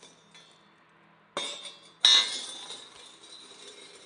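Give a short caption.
A long-handled metal rake scrapes across the floor of a wood-fired brick dome oven, pushing the glowing coals about.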